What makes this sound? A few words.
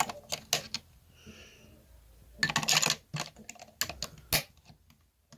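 LEGO bricks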